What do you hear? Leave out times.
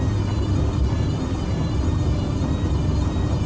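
Zanussi ZWF16070W1 front-loading washing machine spinning its drum with water and suds inside.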